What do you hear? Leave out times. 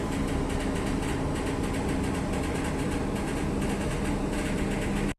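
Steady machinery hum with a low steady tone from a RORO ship's stern-ramp gear, its hydraulics and winches folding the ramp closed.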